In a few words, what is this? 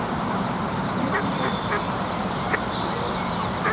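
duck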